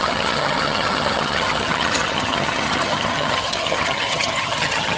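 Shallow creek water running steadily, with a few short splashes and drips as a hand swishes water through a plastic gold pan of sediment.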